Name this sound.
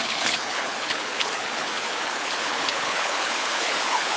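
river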